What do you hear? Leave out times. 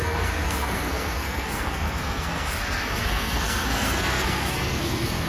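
Road traffic on a busy multi-lane road.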